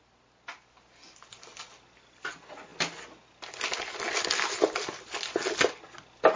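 Crinkling of plastic snack wrappers as wrapped snacks are handled and taken out of a cardboard snack box. It starts as scattered crackles and turns into a dense run of crinkling a little past halfway, with one more short crackle near the end.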